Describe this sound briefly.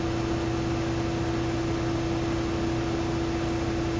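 Steady electrical hum, one pitched tone with fainter higher tones, over a constant hiss: the noise of a blank audio track, with no sound from the game itself.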